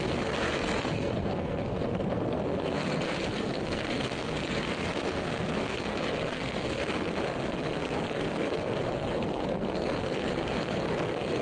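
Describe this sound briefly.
A motorcycle engine pulling away.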